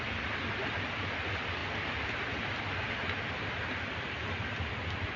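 Steady rain falling on forest foliage, an even hiss with a few faint drop ticks.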